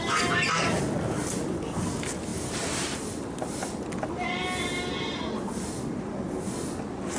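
Two short bleat-like animal calls, the first and louder about half a second in, the second about four and a half seconds in.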